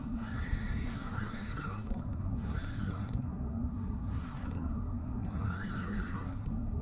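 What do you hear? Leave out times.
Spinning reel cranked in short spells of scratchy whirring as a hooked fish is reeled in, over a steady low hum.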